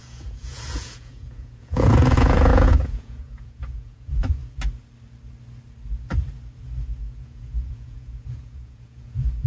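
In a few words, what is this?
car HVAC system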